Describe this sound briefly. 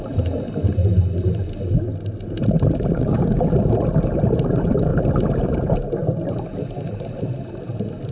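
Scuba diver breathing through a regulator underwater, in a steady cycle.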